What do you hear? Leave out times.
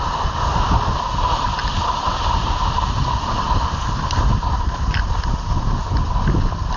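Wind buffeting the microphone and skis scraping and sliding over packed snow during a downhill ski run, with a steady whine underneath throughout.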